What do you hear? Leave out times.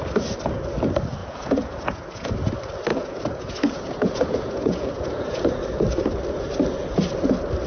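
Footsteps on a thin layer of fresh snow over a wooden boardwalk deck, a person walking with two leashed dogs.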